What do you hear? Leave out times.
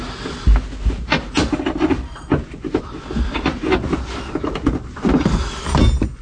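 Irregular metallic clicks and knocks of a ring spanner working loose the bolts of a tractor cab's floor plate, with a few sharper clanks among them.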